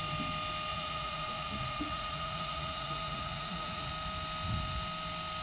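Electric fishing reel's motor winding in line with a hooked fish on, a steady high-pitched whine of constant pitch over a low rumble.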